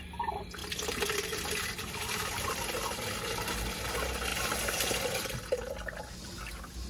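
Water gushing out of a water source heat pump's opened strainer port into a small plastic bucket as the water line is back-flushed to clear out debris. It starts about half a second in and eases off near the end.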